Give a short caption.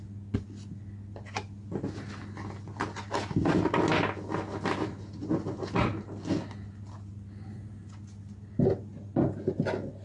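Postcards being handled: light taps and flicks of card as they are leafed through and laid down on a wooden table.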